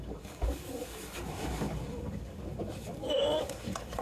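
Domestic pigeons cooing faintly in a small loft, with a short louder call a little over three seconds in.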